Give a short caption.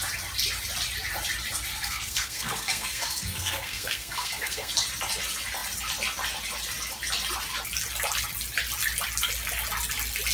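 Rain falling and dripping, a dense patter of many small drops.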